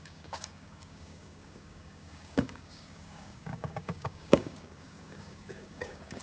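Footsteps and light knocks on dry dirt ground: a few scattered short knocks, the sharpest about two and a half and four and a half seconds in, with a small run of them just before the second.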